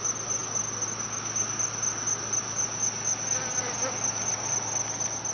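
Crickets chirring: one faint, steady, high-pitched trill.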